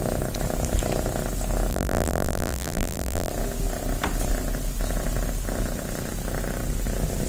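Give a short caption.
Domestic tabby cat purring steadily and faintly, a low, tractor-like purr.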